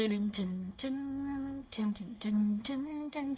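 A young woman humming a tune in a string of short held notes with brief breaks between them.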